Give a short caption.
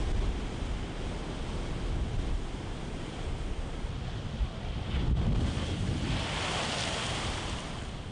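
Heavy storm surf breaking against a concrete sea wall, the hiss of crashing waves and spray swelling in several big surges. Wind rumbles on the microphone throughout.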